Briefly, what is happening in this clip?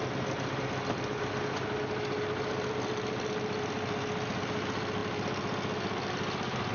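Penta TMR feed mixer running and unloading feed through its hydraulic discharge conveyor.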